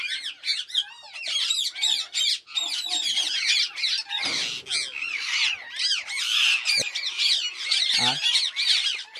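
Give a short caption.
A colony of Indian ringneck parakeets squawking and screeching without pause, many high-pitched calls overlapping.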